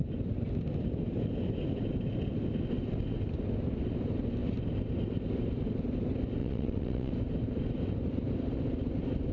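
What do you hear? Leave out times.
Dual-sport motorcycle engine running steadily at trail cruising speed over gravel, heard from a camera on the bike through wind noise and rattling.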